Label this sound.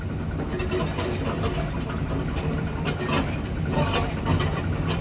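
hydraulic breaker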